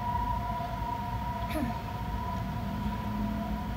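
A steady high whine of two held tones over a low background rumble, with a brief faint voice a little under two seconds in.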